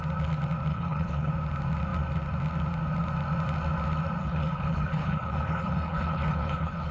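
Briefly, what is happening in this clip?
Steady rumble and droning hum of road vibration and wind picked up by a camera mounted under a road bike's handlebars while riding along asphalt.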